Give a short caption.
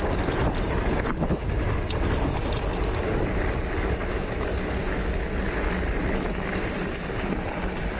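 Wind rushing over the microphone with the rolling noise of a mountain bike on a trail.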